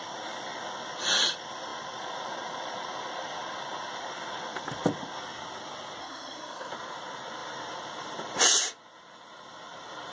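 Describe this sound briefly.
A plumbing torch flame hissing steadily as it heats a sweat joint between a brass shower valve and copper pipe, bringing it up to soldering temperature.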